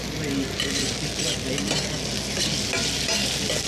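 Diced asparagus frying in oil in a stainless steel pan, a faint steady sizzle, while a metal spoon stirs it and clinks sharply against the pan several times.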